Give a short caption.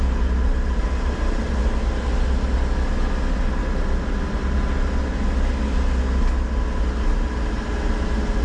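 Car driving slowly on a concrete road, heard from inside the cabin: a steady low rumble of engine and tyres.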